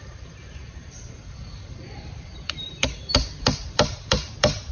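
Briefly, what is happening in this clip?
Hammer strikes on a wooden crossbar-and-post joint, fixing the crossbar to the upright: a few faint taps.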